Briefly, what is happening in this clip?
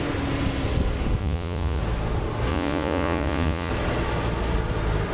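Road traffic passing on the road at the crossing, a steady car-and-tyre noise, with wind rumbling on the microphone.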